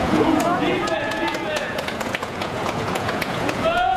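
Voices shouting and calling out, loudest about half a second in, over a steady wash of splashing from water polo players swimming and thrashing in the pool, with scattered short sharp sounds.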